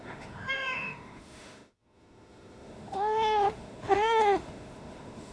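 Domestic cat meowing three times: one meow about a second in, then two more in quick succession a couple of seconds later, each rising and falling in pitch.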